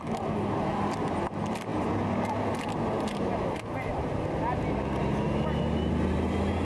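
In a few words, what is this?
car engine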